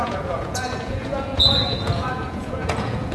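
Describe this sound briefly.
Basketball bouncing on a hardwood gym floor during play, a string of short sharp knocks through the whole stretch.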